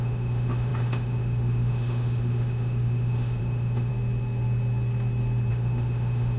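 Steady low electrical hum with a faint high whine above it, and a few faint ticks, the clearest about a second in.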